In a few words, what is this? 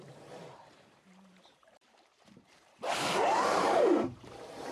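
whale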